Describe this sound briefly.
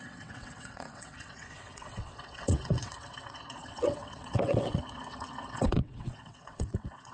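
Bunn VPR Series commercial pour-over coffee maker brewing: hot coffee streaming and dripping from the brew funnel into a glass decanter as the pot fills.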